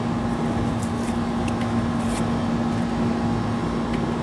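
A steady mechanical hum with a constant drone and an even rush of noise, with a few faint clicks.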